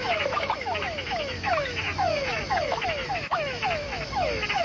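A breeding chorus of male frogs calling at night. Many overlapping calls, each a quick falling whine, come about three or four a second.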